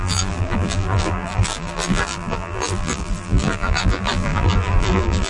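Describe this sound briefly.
Irregular clicks and knocks from a hand tool and handling on a couch frame as it is worked on, over a low steady hum.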